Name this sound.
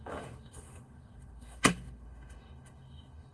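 knock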